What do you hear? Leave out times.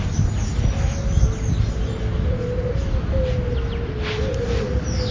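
Small birds chirping and trilling in the trees, in bursts of quick high notes, over a steady low rumble. A lower, repeated call runs underneath through much of the stretch.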